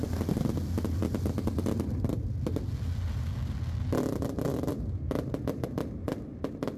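Aerial fireworks shells bursting overhead in a dense barrage of bangs and crackling, with a loud burst about three and a half seconds in, then thinning to scattered cracks near the end.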